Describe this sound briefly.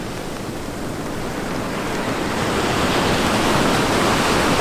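Ocean surf breaking and washing up the beach: a continuous wash of noise that swells and eases with each wave.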